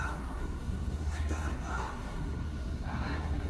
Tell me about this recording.
campo s. pietro, castello, venezia